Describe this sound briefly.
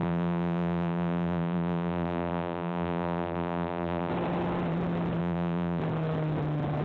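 Vehicle engine running at a steady speed over a constant rush of wind and road noise.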